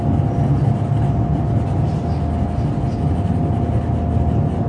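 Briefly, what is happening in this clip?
Pencil strokes scratching and rubbing on drawing paper while sketching and shading, over a steady low rumble and a faint steady hum.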